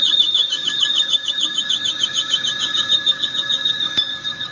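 Lathe cutting a metal pipe: a steady, high whine that wavers rapidly, with a single click about four seconds in, after which the whine fades.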